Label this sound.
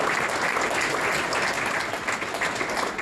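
applause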